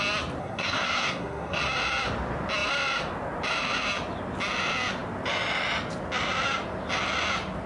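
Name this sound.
cockatoo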